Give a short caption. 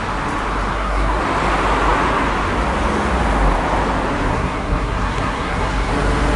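Rush-hour city street traffic.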